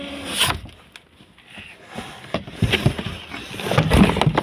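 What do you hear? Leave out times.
A person's voice making short wordless vocal sounds, with knocks and rustles of plush toys being moved about inside a cardboard box.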